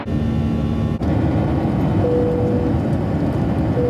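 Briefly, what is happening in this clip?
Boeing 737-700 cabin noise in flight: the steady roar of its CFM56-7B engines and the airflow, in short clips cut together.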